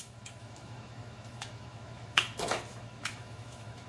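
Close-up eating sounds: crab shell snapping and wet mouth smacks and clicks while crab meat is eaten, a few sharp clicks scattered through, the loudest about halfway, over a low steady hum.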